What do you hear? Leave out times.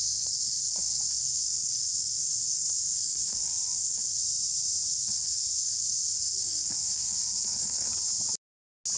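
A steady, loud, high-pitched drone of insects, with faint brief squeaks from young monkeys wrestling on dry leaves.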